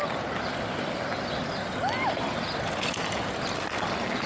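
Outdoor ambience at an asphalt pump track: a steady rushing noise with a few sharp clicks, and a short rising-and-falling call about two seconds in.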